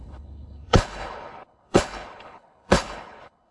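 Four shots from a 9mm pistol without a suppressor, about one a second. Each is a sharp crack with a short echo that dies away in about half a second.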